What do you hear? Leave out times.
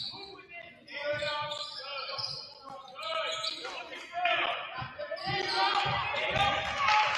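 Basketball bouncing on a hardwood gym floor during live play, with players and spectators shouting and chattering in a large gym hall.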